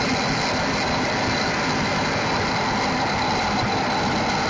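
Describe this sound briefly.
Three propane jet burners of a crawfish cooker burning with a steady rush of gas.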